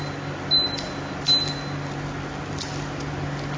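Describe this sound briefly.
Daikin FTNE35MV14 mini-split indoor unit giving a short high beep each time it receives a command from the remote, about eight beeps at uneven intervals, with light clicks of the remote's buttons being pressed. A steady low hum runs underneath.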